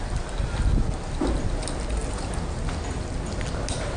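Footsteps on a hard tiled floor, a few scattered clicks over the rumble and rubbing of a phone microphone being carried in hand.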